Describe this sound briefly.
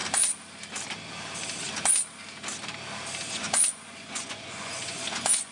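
Horizontal premade-pouch packing machine running.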